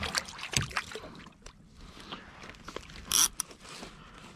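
Scattered light clicks and scrapes from handling fishing line, leader and a conventional reel on a plastic kayak, with one brief hiss about three and a half seconds in.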